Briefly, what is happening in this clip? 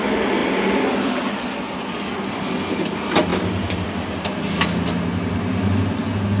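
Road traffic running steadily.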